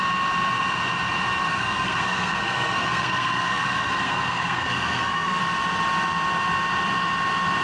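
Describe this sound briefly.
De Havilland Venom's de Havilland Ghost turbojet running steadily on a ground engine run: an even rush of jet noise with several high, steady whining tones over it.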